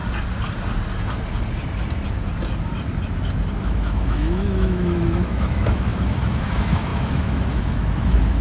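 Steady low rumble of a car driving along a road, with road and wind noise coming in through an open side window. About four and a half seconds in, a short rising-then-falling voice sound is heard.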